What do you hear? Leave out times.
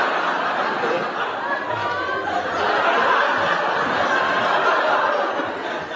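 Studio audience laughing, a loud and sustained crowd laugh.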